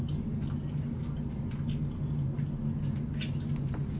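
Soft eating sounds: faint chewing and small clicks of chopsticks against a bowl, with one sharper click a little past three seconds in, over a steady low hum.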